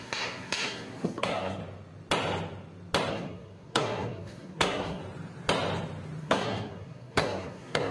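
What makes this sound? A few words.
hatchet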